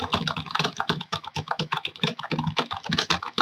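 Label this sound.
keyboard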